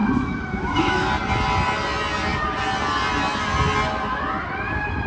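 Emergency vehicle siren wailing in city traffic, slowly falling in pitch, with a long steady horn blast from about half a second in and the siren rising again near the end.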